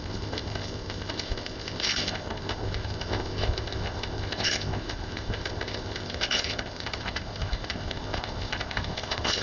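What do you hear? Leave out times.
Riding a city-share bicycle: a steady rumble of wind and riding noise on the handheld phone's microphone, with short sharp rattles from the bike several times.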